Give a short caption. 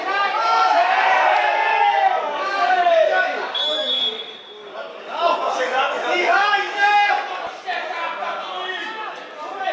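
Several men shouting and talking over one another, the calls of players and spectators at a football match.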